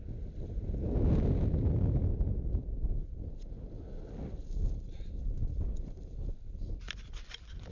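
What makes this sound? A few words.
wind noise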